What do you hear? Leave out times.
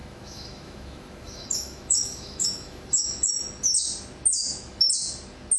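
A caged songbird singing.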